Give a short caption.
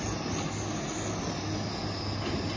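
Kobelco SK350 hydraulic excavator's diesel engine running steadily under load as it digs and swings.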